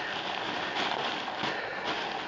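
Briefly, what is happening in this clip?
Plastic carrier bags in a cardboard parcel box rustling and crinkling as they are handled, with a few sharp crackles.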